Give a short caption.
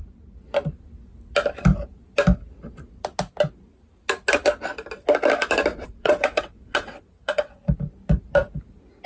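A metal spoon scraping and knocking inside a plastic blender jar as thick smoothie is scooped out.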